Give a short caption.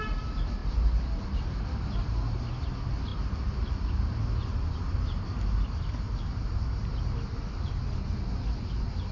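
Street ambience with a steady low rumble.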